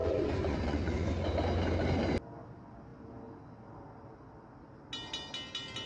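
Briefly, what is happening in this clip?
A passenger train's air horn sounds several blasts.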